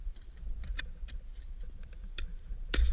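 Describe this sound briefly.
Ice axes being swung into brittle waterfall ice: irregular sharp thunks and cracks with deep thuds, dozens of strikes.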